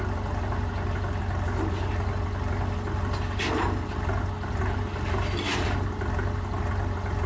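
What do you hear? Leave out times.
Heavy diesel engine idling steadily.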